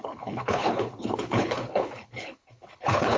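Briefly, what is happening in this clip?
Kitchenware being handled off to one side, with clattering and knocks.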